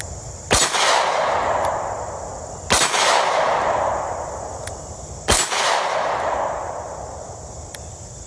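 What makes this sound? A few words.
pistol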